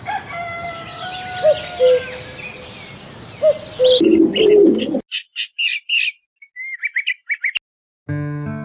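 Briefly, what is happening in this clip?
Small birds chirping and tweeting.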